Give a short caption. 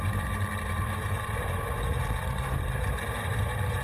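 Racing go-kart engine heard from on board at full throttle, its pitch climbing steadily along each straight and dropping off for each corner, several times over.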